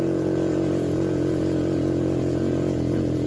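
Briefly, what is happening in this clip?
Motorcycle engine running steadily under way.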